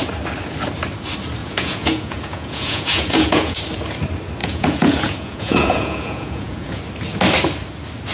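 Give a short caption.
A door sweep's flexible strip being handled and fitted to the bottom of a door.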